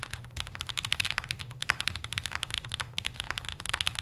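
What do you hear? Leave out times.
Continuous fast typing on a Bear65 v2 Alice-layout mechanical keyboard with Red Jacket switches, an aluminium plate and plate foam fitted.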